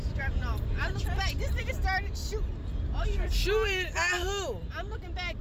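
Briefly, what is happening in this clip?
Steady low road rumble of a moving car heard from inside the cabin.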